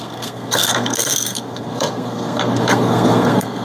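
A handful of sharp, irregular clicks and small metallic rattles: a plastic car key remote and its key ring being handled while a tiny screw is worked out of it with one hand.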